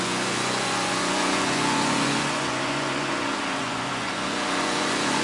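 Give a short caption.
BMW 330d race car's diesel engine heard from inside the cockpit at racing speed, the revs climbing and falling with gear changes, with wind and road noise.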